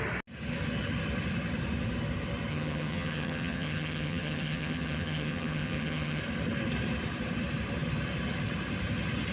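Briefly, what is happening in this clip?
Heavy diesel construction machinery running steadily, with a few light knocks here and there.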